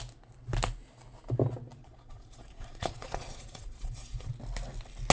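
Clear plastic shrink-wrap being torn and crinkled off a sealed trading-card hobby box, in irregular tears and crackles with a sharper snap near the end.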